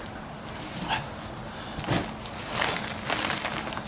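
Spoiled maize silage being worked off the top of a clamp into a loader bucket: a sharp knock at the start, then scattered scrapes, rustles and dull knocks, over a faint steady hum.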